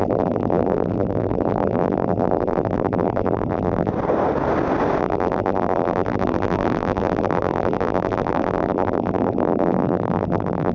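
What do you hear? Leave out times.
Freefall wind rushing over a helmet-mounted camera's microphone: a steady, loud rush with no break.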